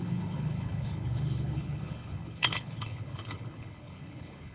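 Light metallic clinks from a miniature stainless steamer pot as the tiny banana-leaf-wrapped rice cakes are lifted out of it: one click near the start, then a quick cluster of about four a little after two and a half seconds in, over a faint low hum that fades away.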